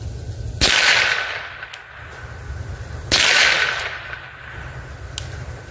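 Rossi RS22 semi-automatic .22 LR rifle firing two single shots about two and a half seconds apart. Each sharp crack trails off over about a second.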